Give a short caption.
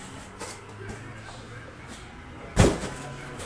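Cardboard boxes being handled and set down on a table: light scuffing and rustling.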